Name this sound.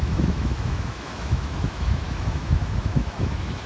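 wind noise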